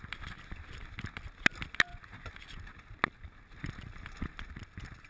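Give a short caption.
Mountain bike riding down a dirt forest trail: tyres rumbling over the ground, with repeated sharp clacks as the bike jolts over bumps and roots.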